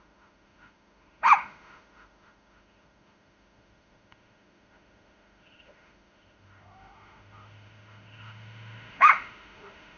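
Small dog barking twice: a single short bark about a second in and another near the end, with faint chirps between.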